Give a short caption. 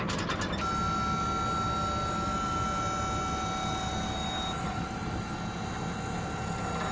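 Box truck's engine idling.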